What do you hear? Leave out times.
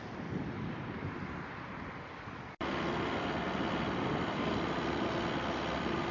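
Wind buffeting the microphone over a low, steady drone.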